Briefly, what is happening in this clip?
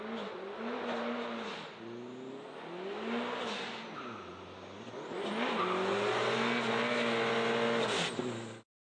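Turbocharged Volvo 745's engine revving up and down several times as the car does a burnout, tyres smoking.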